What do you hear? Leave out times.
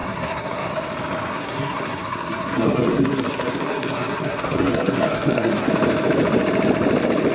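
Single-cylinder diesel engine of a two-wheel walking tractor running steadily under load as it pulls a plow through a flooded rice paddy.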